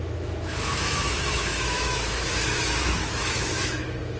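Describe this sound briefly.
An orbital sander runs against the filler and primer on a car's rear quarter panel.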